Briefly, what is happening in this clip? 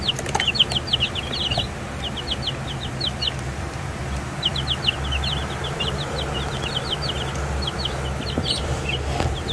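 Two-week-old Ameraucana and Cochin chicks peeping.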